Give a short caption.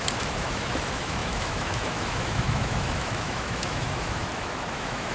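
Steady rain falling, an even hiss, with a few faint ticks now and then.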